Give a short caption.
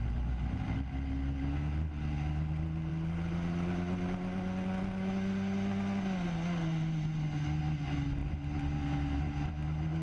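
Racing kart engine heard onboard at race pace.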